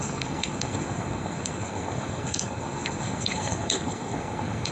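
Light metallic clicks and taps of a steel pocket clip against a folding knife's micarta handle scale as it is pressed and tried in place. About ten separate small clicks, irregularly spaced, the loudest a little past halfway.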